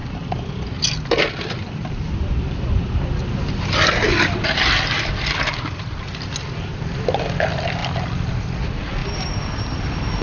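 Ice cubes clattering and cracking as a plastic dipper scoops through a box of crushed ice, with a few sharp knocks of plastic on ice and a longer rattle about halfway through, then a drink poured from the dipper into a plastic cup near the end. A steady low rumble runs underneath.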